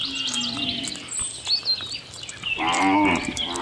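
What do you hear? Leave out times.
Cattle mooing in long, drawn-out calls, with birds chirping over them, from a farmyard sound track: the toy cows themselves make no sound.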